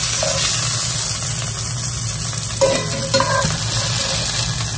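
Chicken breasts sizzling in melted butter in a cast iron skillet over high heat, a steady hiss. Two short knocks of metal tongs against the pan about three seconds in, as pieces are lifted out.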